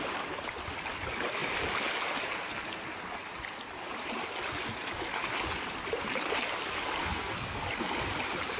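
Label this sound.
waves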